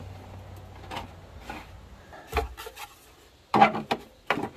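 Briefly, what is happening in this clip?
Sheet-metal downspout sections being worked together by hand, the crimped end pushed into the next piece: the metal scrapes, rubs and clicks in irregular strokes.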